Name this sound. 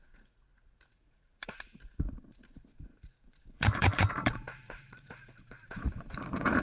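paintball marker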